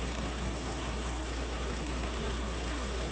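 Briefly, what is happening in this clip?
Woodland Mills HM126 portable bandsaw mill running its first cut: the engine runs steadily under load with a broad hiss of the band blade cutting through a pine log.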